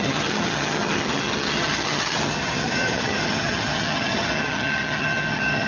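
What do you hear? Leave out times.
Double-stack intermodal freight train rolling past at close range, its wheels rumbling on the rails.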